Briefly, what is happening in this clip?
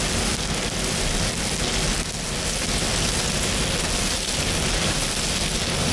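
Pork belly and kimchi sizzling steadily on a hot griddle plate, the fat frying.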